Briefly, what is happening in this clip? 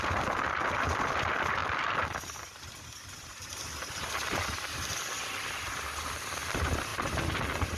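Car driving on an unpaved dirt road.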